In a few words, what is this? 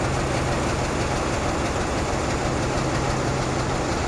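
locomotive engine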